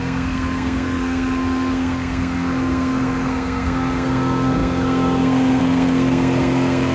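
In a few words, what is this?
speedboat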